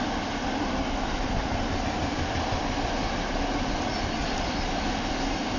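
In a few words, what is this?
freight train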